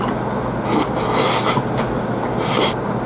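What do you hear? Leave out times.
Close-up eating noises of a yakiniku rice bowl being shovelled in with chopsticks. There are about five short, sharp slurping and sucking bursts with chewing between them, over a steady room hum.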